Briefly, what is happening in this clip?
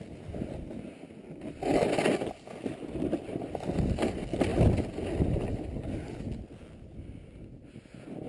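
Snowboard sliding and carving through snow, a rough rushing noise that swells and fades with each turn.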